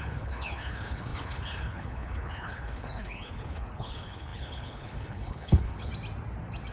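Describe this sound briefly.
Birds chirping and singing in the background over a low steady rumble of outdoor noise.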